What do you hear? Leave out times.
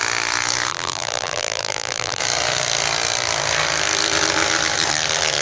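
Off-road motorcycle engine revving, its pitch rising and falling again and again over a dense hiss.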